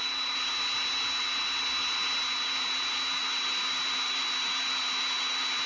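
Electric drill running steadily with a thin high whine as its bit bores a hole through a leather belt strap. It starts to wind down near the end.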